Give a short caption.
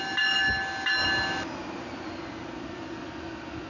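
Amtrak ACS-64 electric locomotive arriving at a station platform.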